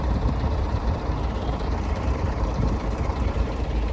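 City bus's diesel engine running at idle close by, a steady low rumble.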